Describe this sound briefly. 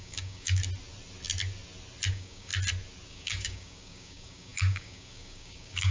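Cherry MX Blue key switches clicking as a 10-key chording keyboard is typed on: about twenty sharp clicks at an uneven, halting pace, some in quick pairs.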